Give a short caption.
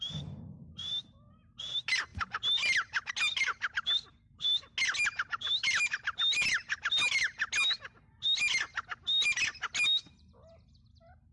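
Grey francolin giving its loud ringing call.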